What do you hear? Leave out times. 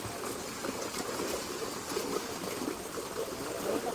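Water splashing and churning as a crowd of netted fish thrashes at the surface inside a drag net, with people's voices in the background.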